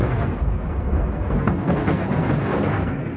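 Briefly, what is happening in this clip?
Atlas-Centaur rocket exploding in flight.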